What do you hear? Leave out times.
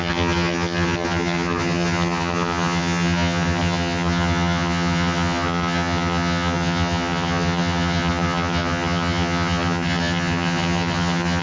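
Heavy truck engine running steadily.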